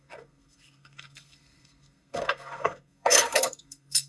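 Metal hand tools, combination wrenches, clinking and rattling as they are picked up off a wooden workbench. There is a scrape a little past two seconds in, a louder clatter about a second later and a couple of short clicks near the end.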